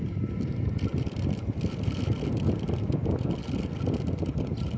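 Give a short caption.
Wind buffeting the microphone on a moving electric bike at about 13–14 mph, a steady low rumble with scattered light clicks and rattles.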